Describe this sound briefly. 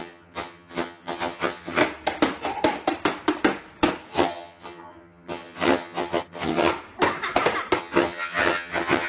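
Plastic toy mallets banging on a plastic whack-a-mole pop-up toy.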